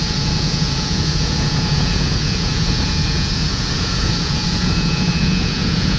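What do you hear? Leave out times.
Steady loud whine and rush of a Boeing 787-9's jet engines running at idle, with the towbarless pushback tug's engine running underneath.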